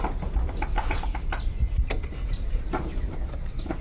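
Irregular light clicks and knocks of thin wooden beehive frame strips being handled and test-fitted together by hand.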